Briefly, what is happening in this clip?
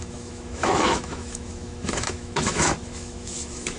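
Small metal parts of a Carter WA-1 carburetor clicking and clattering as it is taken apart by hand.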